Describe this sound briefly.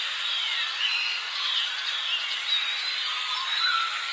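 Forest ambience of many small birds chirping and whistling at once, short rising and falling calls overlapping over a steady hiss.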